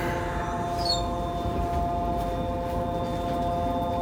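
Yokohama Blue Line 3000A-series subway train standing at the platform, giving a steady hum of several held tones over a low rumble, with a brief rising squeak about a second in.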